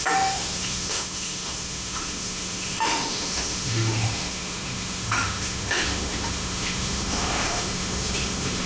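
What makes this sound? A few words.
stir-frying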